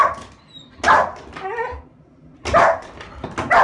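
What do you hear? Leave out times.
A dog barking at something outside the window.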